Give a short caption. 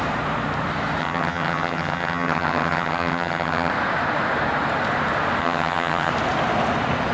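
Road traffic: a steady wash of car tyre and engine noise going by.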